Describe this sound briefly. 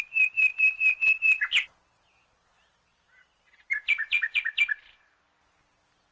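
A bird singing in two phrases.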